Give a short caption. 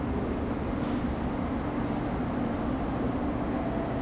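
JR Kyushu 783 series electric train pulling out and running past at low speed.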